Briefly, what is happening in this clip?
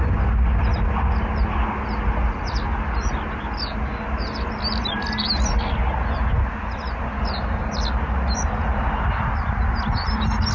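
Small birds chirping in many quick, short calls, over gusty wind rumbling on the microphone.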